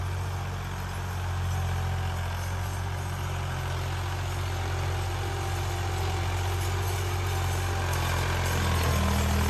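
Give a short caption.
Massey Ferguson 260 Turbo tractor's turbocharged three-cylinder diesel engine running steadily under load while pulling a tine cultivator through the soil, a constant low drone.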